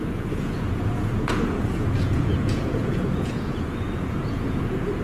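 Steady low outdoor rumble, with a sharp pop about a second in, a few fainter ticks, and another pop near the end: baseballs smacking into leather gloves during catch practice.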